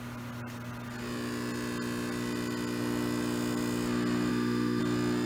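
Riehle torsion testing machine's electric drive humming steadily. About a second in, a louder, richer hum joins it as the loading drive engages to bring the load back up.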